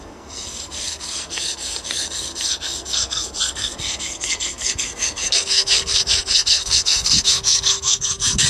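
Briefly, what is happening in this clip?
TBS Boar knife's Scandinavian-grind blade stroked rapidly back and forth on an oiled combination whetstone, a steady rhythmic scraping, raising a burr along one side of the edge.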